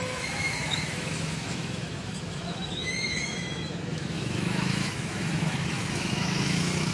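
Street traffic heard from a moving vehicle: engines running steadily with a low rumble and road noise, and a few short high chirps about two and a half seconds in.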